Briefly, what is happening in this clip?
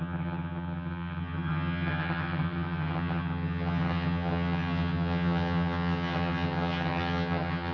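Jet airliner engines running loud and close.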